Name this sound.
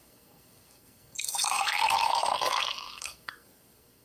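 pouring liquid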